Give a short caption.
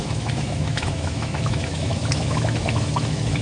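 Rendang sauce of beef, coconut milk and whole potatoes simmering in a wok, bubbling steadily with many small soft pops, over a low steady hum.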